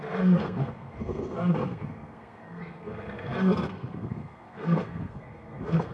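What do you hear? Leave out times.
Lion calling.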